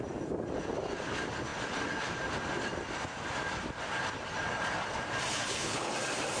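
Ruston Proctor steam excavator working: a continuous clattering of engine and gearing with a thin steady whine over it, and a hiss, likely steam, joining in about five seconds in.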